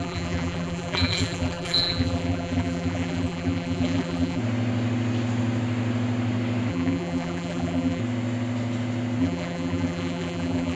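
A dog's stainless steel food bowl clinks with a short metallic ring, twice between about one and two seconds in, as a toy poodle eats kibble from it. A steady low electrical hum runs underneath.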